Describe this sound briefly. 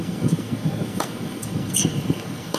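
Tennis ball struck by a racket on a hard court.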